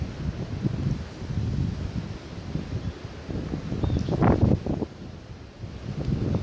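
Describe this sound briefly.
Wind buffeting the microphone in uneven gusts, with several short knocks and a spell of close rustling from hands handling the line and hook near the microphone.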